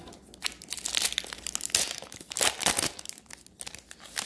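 Foil wrapper of an Upper Deck hockey card pack crinkling and crackling as it is handled and torn open, a dense run of sharp crinkles that is loudest between about one and three seconds in.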